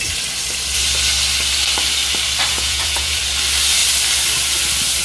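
Diced ham sizzling in hot butter in a frying pan, the sizzle starting suddenly as the ham goes in and then holding steady. A slotted spatula clicks and scrapes against the pan a few times as the pieces are stirred.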